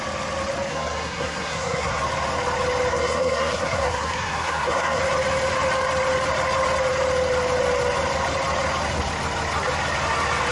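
Off-road 4x4's engine running at idle, with a steady high whine over it that wavers slightly in pitch and drops out briefly now and then.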